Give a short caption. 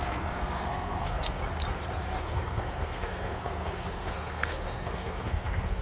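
Insects droning steadily in a continuous high-pitched whine, with a faster pulsing trill joining above it now and then, and a few scattered light knocks.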